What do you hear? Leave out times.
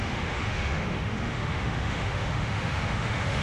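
Twin jet engines of a Boeing 737 spooling up to takeoff thrust with a rising whine.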